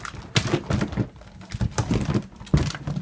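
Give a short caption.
A cat climbing among a plastic storage bin, a plastic bag and rolls of wrapping paper: irregular rustling and crinkling with light knocks and clatters.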